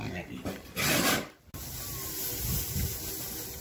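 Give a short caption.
Loose hay bedding rustling and scraping as it is pushed and spread by hand.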